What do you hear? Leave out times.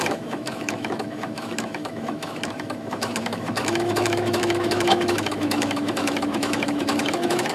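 Electric domestic sewing machine running a straight stitch through knit fabric, its needle ticking rapidly over a steady motor whine.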